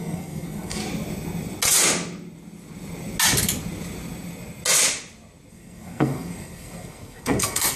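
Air rifle shots on a 10 m running target range: a series of sharp pops and clicks, about five in all, roughly a second and a half apart. The two loudest come about three seconds apart.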